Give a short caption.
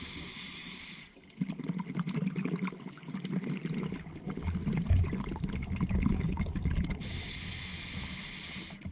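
Scuba diver breathing through a regulator, recorded underwater.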